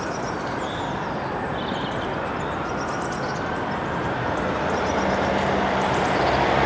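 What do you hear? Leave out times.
A road vehicle passes close by.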